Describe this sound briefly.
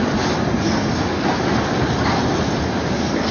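Container freight train's wagons rolling past steadily: continuous rumble of wheels on the rails, with short high-pitched wheel squeals again and again.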